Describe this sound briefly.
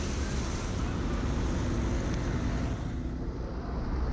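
Steady road traffic noise with a low rumble of engines, and wind buffeting the microphone.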